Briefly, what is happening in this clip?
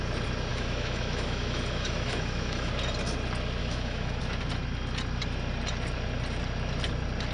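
Ford pickup truck's engine idling steadily, with scattered metal clicks and clanks from the trailer hitch, spring bar and safety chains being handled.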